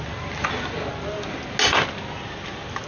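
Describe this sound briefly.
White spoon stirring yogurt raita with grated carrot in a paper bowl.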